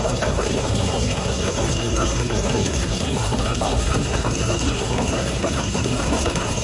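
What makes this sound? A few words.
draining coolant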